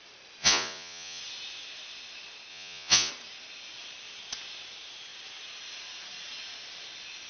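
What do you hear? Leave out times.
Mouse trap glue board making machine running: two loud sharp clacks and a softer third one.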